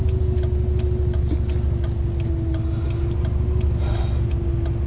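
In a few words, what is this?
turn signal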